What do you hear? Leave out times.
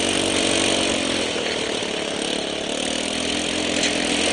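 150cc go-kart engine running under changing throttle as the kart is driven, its pitch rising and falling.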